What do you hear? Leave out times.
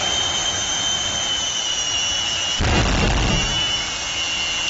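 Jet engines on a semi truck running with a steady high turbine whine over a rushing roar.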